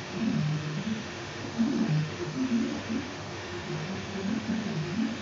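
A person's low voice making short, repeated grunts of effort while straining to force a tight seal ring into place.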